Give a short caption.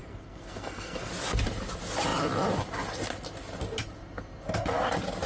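Cardboard parcel being handled on a desk and its taped flaps pulled open.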